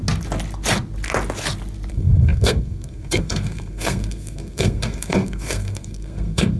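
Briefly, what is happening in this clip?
Glossy slime being mixed and squished, giving irregular sticky clicks and small pops of trapped air over a faint steady hum.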